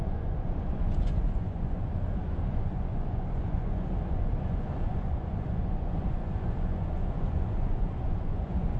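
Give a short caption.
Scania R520 truck running at a steady pace, a continuous low engine drone with road noise.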